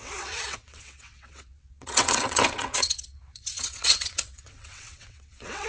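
Hands handling packaging items in a plastic basket: four short bursts of rustling and scraping, with brief pauses between them.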